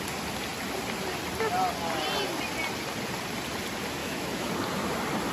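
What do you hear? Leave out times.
Water running steadily in a stream: an even, unbroken rushing.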